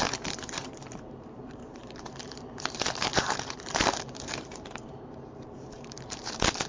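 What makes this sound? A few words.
foil wrapper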